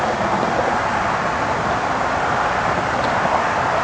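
Steady, even outdoor background roar with no distinct events.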